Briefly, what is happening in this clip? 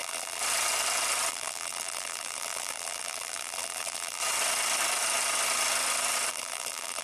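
A 16mm film projector running: a steady mechanical whir and light clatter with a constant hum and hiss, unchanging throughout.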